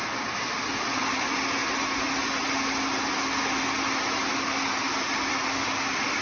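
Wall-mounted hair dryer blowing steadily, a rushing air sound with a steady motor hum that grows a little louder about half a second in.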